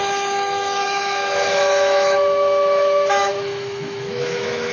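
CNC router spindle running with a steady high whine while the bit engraves into a wooden board, the cutting giving a loud hiss that eases off in the middle and returns near the end. Other whining tones from the axis drives step to new pitches as the head moves.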